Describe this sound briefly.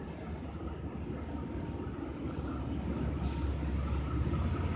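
Passenger train pulling into a station platform, its rumble growing steadily louder as it approaches and draws alongside.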